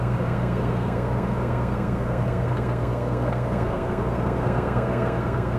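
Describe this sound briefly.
A steady low engine hum under a constant wash of outdoor noise, unchanging throughout.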